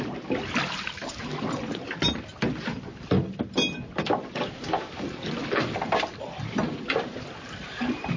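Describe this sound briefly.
Mullet net being hauled into a small boat: irregular knocks and clatters against the boat over a background of water and wind noise, with no engine running.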